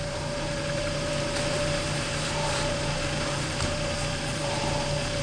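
HP Mini 110 netbook's cooling fan and hard drive running steadily as it boots, a constant hum with one steady tone. A single light click about three and a half seconds in.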